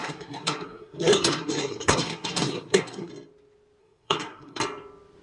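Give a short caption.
White metal mesh tray and tubular steel handle bar of a Recollections Lexington 3-tier rolling cart clanking and knocking against each other and the table as they are handled and fitted together. The sound is an irregular run of metallic knocks, some with a short ring.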